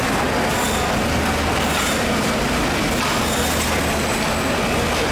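Loud, steady machine-like drone: a constant low hum under a noisy hiss, with a few faint clinks.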